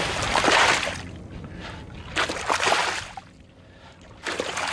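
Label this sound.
water splashing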